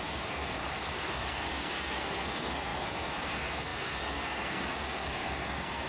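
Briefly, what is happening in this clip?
A Seibu Ikebukuro Line electric commuter train passing close by the level crossing: a loud rushing rumble of wheels on rail.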